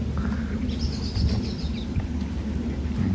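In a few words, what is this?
bird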